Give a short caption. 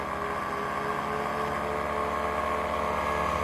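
Paramotor engine and propeller running steadily in flight, loud and even.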